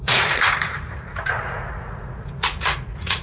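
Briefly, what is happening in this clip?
Suppressed .22 rimfire rifle shots from a CZ 457 fitted with a Dead Air Mask HD suppressor, firing quiet low-velocity CCI Quiet rounds: a handful of short, sharp cracks.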